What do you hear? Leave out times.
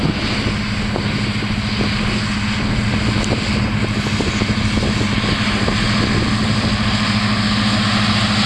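New Holland TM165 tractor running steadily at working revs while pulling a trailed mower-conditioner through standing grass for silage: a constant low engine hum over an even hiss of the cutting and crop.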